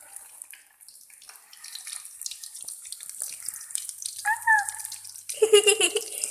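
Nuggets deep-frying in hot oil in a wok: a steady sizzling hiss, with a metal spatula stirring them. A brief, louder harsh sound about five and a half seconds in, after a short gliding squeak a second earlier.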